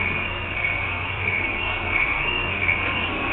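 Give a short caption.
A faint, high-pitched steady tone that wavers evenly up and down in a slow regular cycle, over a low hum and room noise.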